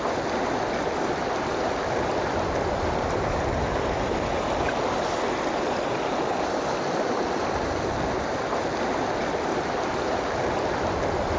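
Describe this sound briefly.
Fast mountain river rushing steadily over boulders and through small rapids, with an even, unbroken sound of flowing water.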